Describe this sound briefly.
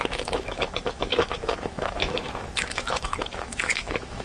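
Eating spicy chicken feet: biting and chewing with frequent irregular crunches, sharp clicks and wet crackles.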